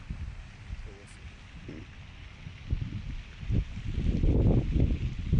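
Low, irregular rumbling of wind buffeting or handling on a handheld camera's microphone outdoors, growing much louder about two and a half seconds in, with a couple of brief voice sounds early on.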